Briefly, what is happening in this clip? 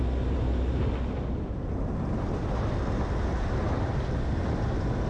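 Ute driving along a dirt road: steady engine and tyre noise, with wind buffeting the microphone.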